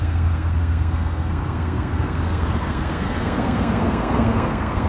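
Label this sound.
background noise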